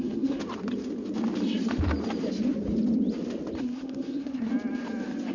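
Pack donkeys' hooves and people's footsteps crunching and clicking on snow, over a steady low rushing noise, with a brief call about four and a half seconds in.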